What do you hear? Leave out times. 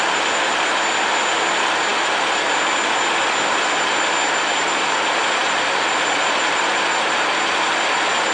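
Kenworth T800 tri-axle dump truck running steadily while its hydraulic hoist lowers the raised dump body.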